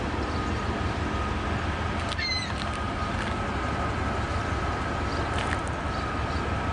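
VIA Rail passenger train's steady low rumble and hiss, with a faint steady whine over it. A short chirp, falling in pitch, cuts through about two seconds in.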